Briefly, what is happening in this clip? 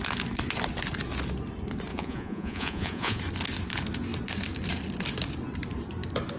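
Cellophane wrapper of a Panini Prizm cello pack of trading cards crinkling and tearing as it is handled and opened, with many short, irregular crackles.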